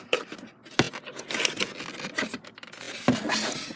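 Plastic clicks and knocks, with scraping and rubbing in between, as a taillight bulb socket is twisted into its housing and the plastic taillight assembly is handled. The loudest knock comes about three seconds in, followed by a stretch of rubbing.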